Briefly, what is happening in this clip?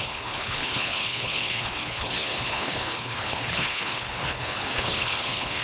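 A steady jet of water spraying from a hand-held wand nozzle onto an aluminium radiator's fins, rinsing coil cleaner out of them.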